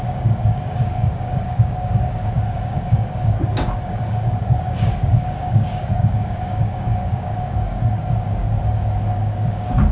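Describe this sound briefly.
Inside a passenger coach of an express train running at speed: steady rumble of wheels on rail with a constant mid-pitched hum.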